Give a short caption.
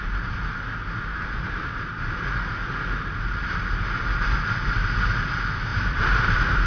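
Steady rush of wind and low rumble from a motorcycle on the move, picked up by a camera mounted on the bike or helmet.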